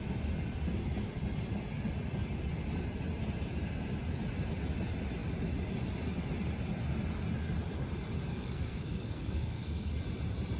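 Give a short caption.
Freight train wagons rolling steadily past on the rails.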